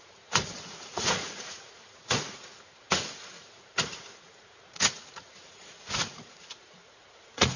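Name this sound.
tool blows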